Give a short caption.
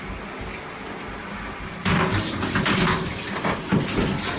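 Water running from a handheld shower head over a dog in a bathtub.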